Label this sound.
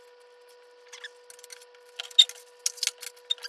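handling noise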